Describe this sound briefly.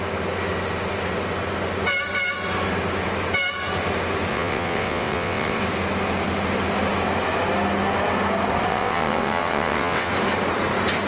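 Track-laying machine running steadily, its diesel engine droning under the working noise, with occasional sharp clanks of steel on steel as it handles rail and sleepers.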